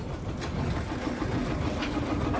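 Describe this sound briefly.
Fowell steam traction engine running, its exhaust and motion making a quick, even, rhythmic beat; it is louder.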